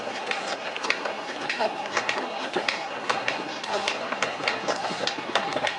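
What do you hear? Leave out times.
Metal shaper running, its ram stroking back and forth as the cutting tool planes the port face of a steam engine cylinder.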